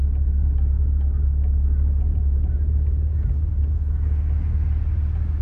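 Steady low rumble of a Mitsubishi Pajero 4WD driving along soft beach sand, heard from inside the cabin.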